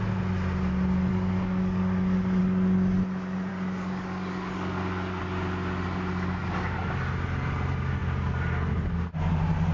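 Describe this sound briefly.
Car engine drone and road noise heard from inside a car cruising on a highway. The engine note steps to a different pitch several times.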